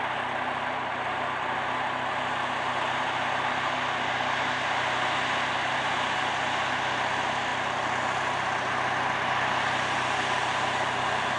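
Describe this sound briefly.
YaMZ-238 V8 diesel of a K-700 tractor working hard under load, pulling a field cultivator, with the engine freshly repaired over the winter. The sound grows louder as the tractor nears and passes.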